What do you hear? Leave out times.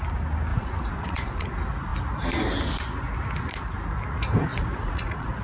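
White cockatoo's beak biting and cracking at a walnut shell.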